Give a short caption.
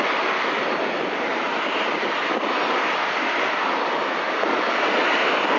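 Airbus A321-112 airliner's CFM56 turbofan engines at takeoff power as it climbs away just after lift-off: a steady, loud rushing jet noise.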